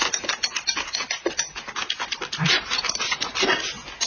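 Close-up eating sounds: chewing and slurping, with many small clicks and a few quick puffing breaths near the end.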